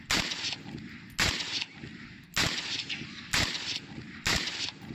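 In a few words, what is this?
rifle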